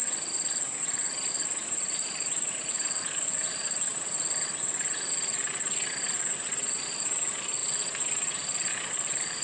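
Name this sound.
insects and train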